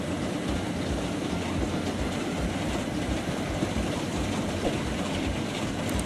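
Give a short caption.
Rice combine harvester running steadily as it drives through the field, its engine and machinery making a continuous, even mechanical noise.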